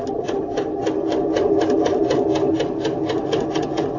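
Janome electric sewing machine stitching a seam at a steady speed: its motor hums under an even rapid clicking of the needle, several stitches a second.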